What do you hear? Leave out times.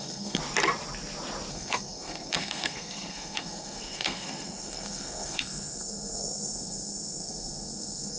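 Steady chorus of crickets singing in a high, even band.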